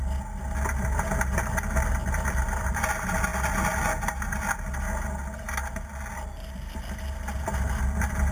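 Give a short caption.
Strong wind buffeting a deck-mounted camera's microphone, with water rushing and splashing along the hull of an Albin Express racing sailboat sailing hard in heavy wind.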